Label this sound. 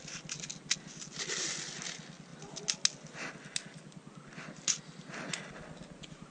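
grass rustling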